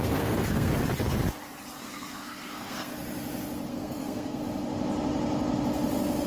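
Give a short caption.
CNC plasma cutter torch hissing loudly as its arc cuts steel plate, with a steady hum underneath.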